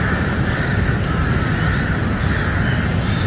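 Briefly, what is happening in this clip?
Outdoor park ambience: a steady high drone over a low rumble, with a few brief bird calls.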